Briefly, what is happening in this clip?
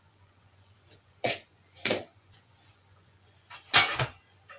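A spoon knocking and scraping against a stainless steel mixing bowl while stirring stiff fruit cake mixture.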